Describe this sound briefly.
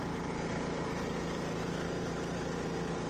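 Craftsman riding lawn mower's engine running steadily at a constant speed as the mower drives across the grass.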